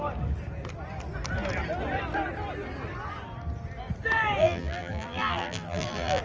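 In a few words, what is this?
baseball bat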